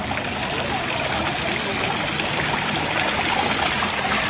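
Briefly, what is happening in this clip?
Water from a small ornamental rock waterfall splashing steadily into its pool, growing louder.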